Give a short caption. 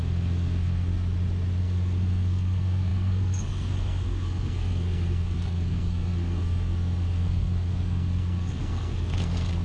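2004 Subaru Impreza WRX STI's turbocharged flat-four engine running steadily under load.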